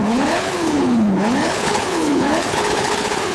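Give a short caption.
Honda CB400 with an aftermarket full exhaust idling.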